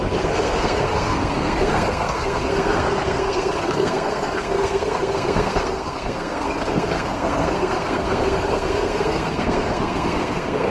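Electric dirt bike ridden fast along a dirt trail: a steady electric motor whine that rises and dips with speed, over a constant rush of wind and tyre noise.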